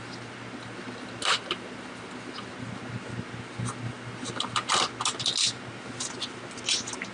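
Sharp clicks and light clatter of small laptop parts and a screwdriver being handled during disassembly: one sharp click about one and a half seconds in, then a quick run of several clicks around five seconds, and one more near the end.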